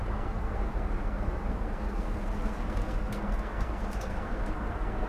quarry, metal shed, Marušići, Croatia - void voices - stony chambers of exploitation - metal shed
wind bora, plastic bottles